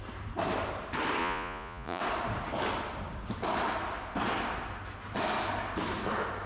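Padel rally: a padel ball struck by rackets and bouncing on the court, about eight sharp pops roughly a second or less apart. Each one echoes under the roof of the covered hall.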